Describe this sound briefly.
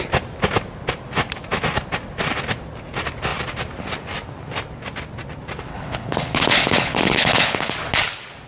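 Small category 1 consumer firework going off.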